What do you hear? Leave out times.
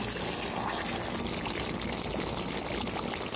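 Liquid boiling hard in a large wok over a wood fire: a steady bubbling hiss with scattered small pops and crackles.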